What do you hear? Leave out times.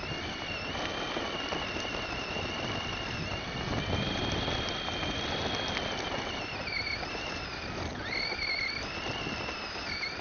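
Remote-control car's motor whining high as it drives over grass, its pitch rising and falling with speed.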